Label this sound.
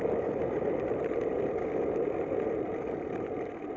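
bicycle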